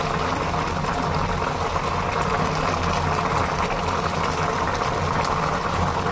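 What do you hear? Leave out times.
The last of the cooking water in a pan of grated-carrot halwa boiling steadily in a steel kadhai over a high gas flame, with ghee melting into it. A few light clicks of a steel spoon against the pan.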